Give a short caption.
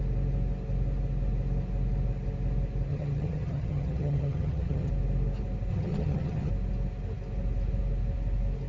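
Truck engine idling steadily, a low even hum with a few faint knocks.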